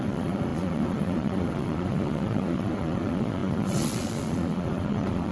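Bombardier R142 subway car standing in a station with its doors open: a steady hum and rumble from the idling car, with a short hiss of air about three and a half seconds in. Near the end the descending two-tone door chime sounds as the doors begin to close.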